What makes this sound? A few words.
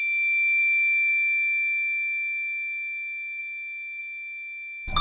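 chime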